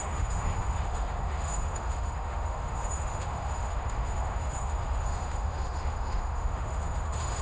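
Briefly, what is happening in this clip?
Several dogs romping together on grass: scuffling paws and bodies in an irregular patter, over a steady low rumble of wind on the microphone.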